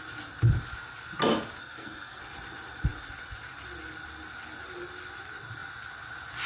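A metal spoon knocking against a nonstick frying pan while spreading oil on a cooking chapati: a soft knock, one sharp clink about one and a half seconds in, and a small click around three seconds. A faint steady hiss follows.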